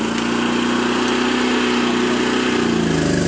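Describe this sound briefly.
Champion 3400-watt dual-fuel inverter generator engine running.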